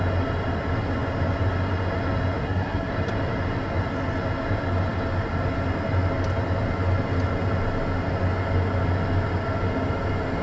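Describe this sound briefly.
Beechcraft Premier I's Williams FJ44 turbofan engines idling on the ground, heard inside the cockpit: a steady low hum with several steady whining tones above it.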